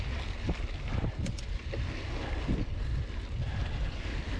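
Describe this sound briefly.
Wind buffeting the microphone over the rumble of a mountain bike riding on a trail, with a few sharp knocks along the way.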